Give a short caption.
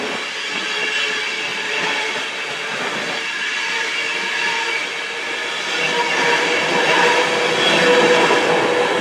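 LNER InterCity 225 train, Mark 4 coaches with a Class 91 electric locomotive at the rear, passing close by. Its wheels roll and click over the rail joints under a steady whining hum.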